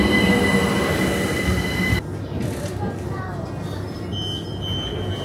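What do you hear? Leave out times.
A train in motion.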